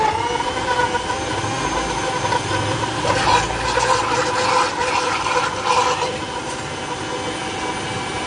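Sujata mixer grinder running with a steady whine, blending frozen jamun fruit with sugar syrup and water into a thick purée.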